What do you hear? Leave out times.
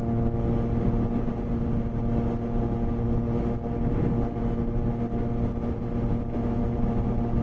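Triumph Street Triple RS's inline three-cylinder engine running steadily at highway cruising speed, heard from the rider's seat.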